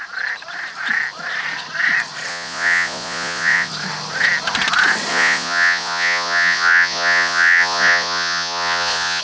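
A quick run of repeated animal calls, about two a second, over a steady hiss. The calls stop about eight and a half seconds in and the hiss fades away.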